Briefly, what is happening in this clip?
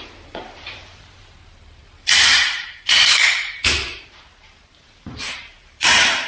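Rubber mallet striking plastic tile-leveling clips on a freshly tiled floor to knock them off.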